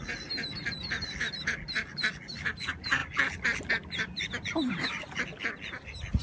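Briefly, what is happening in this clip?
Ducklings peeping rapidly and continuously in high, shrill chirps.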